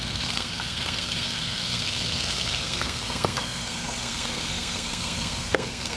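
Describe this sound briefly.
Chicken thighs frying skin-down in hot ghee in a cast iron skillet.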